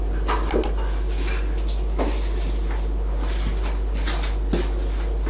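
A kitchen cabinet door shutting: a thump, then two sharp clicks in quick succession just under half a second in. Faint scattered handling noises follow over a steady low hum.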